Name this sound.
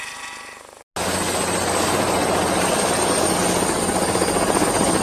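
helicopter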